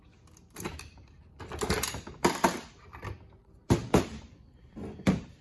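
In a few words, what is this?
transmission pump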